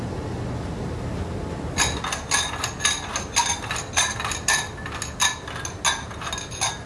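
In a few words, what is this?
ceramic bowls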